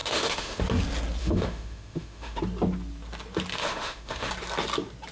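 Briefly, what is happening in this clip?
Foil-wrapped trading card packs crinkling as they are pulled from cardboard boxes and stacked by hand, in irregular rustles and short crackles.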